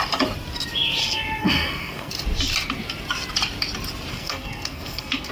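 Hands tucking a motorcycle's wiring and a plastic electrical box back into the side compartment: scattered light clicks, taps and rustles of wires and plastic parts being handled.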